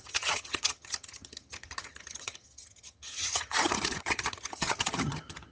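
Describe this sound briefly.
Foil wrapper of a Yu-Gi-Oh! booster pack being torn open and crinkled in two loud bouts, after a few faint clicks of handling.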